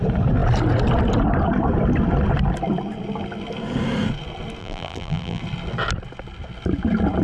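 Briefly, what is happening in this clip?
Underwater sound of a scuba diver breathing.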